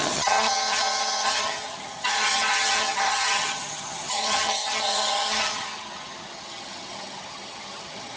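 Fire truck air horn sounding three blasts, the middle one the longest, to warn traffic as the apparatus leaves the firehouse. After the horn, steady engine and street noise.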